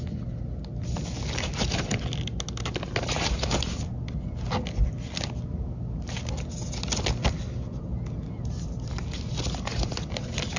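Vinyl LP records in clear plastic outer sleeves being flipped through in a record bin: crinkling plastic and sliding card jackets come in irregular bursts, with a few sharp taps and clicks.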